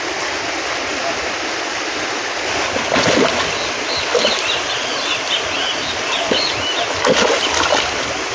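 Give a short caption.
A hooked fish splashing and thrashing at the water's surface as it is played on rod and line and brought into a landing net.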